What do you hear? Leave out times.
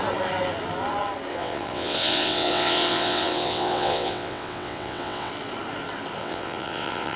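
Several small youth dirt bike engines running in laps, their pitch rising and falling as they rev through the turns.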